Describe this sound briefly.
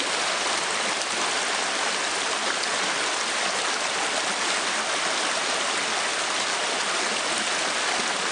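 Thomas Creek's water flowing with a steady, even rush, picked up by a camera's built-in microphone.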